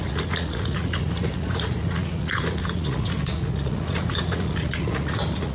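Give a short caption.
A person eating seafood boil with her hands: chewing and wet mouth smacks with scattered sharp clicks, over a steady low hum.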